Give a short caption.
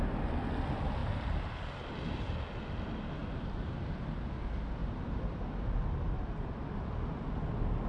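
City street traffic: a steady wash of passing cars.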